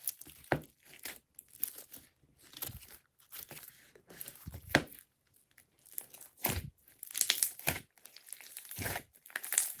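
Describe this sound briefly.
Glossy slime being stretched, folded and squeezed by hand, giving sticky crackling, tearing and popping sounds in irregular bursts.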